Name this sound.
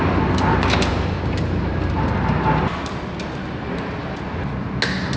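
clicks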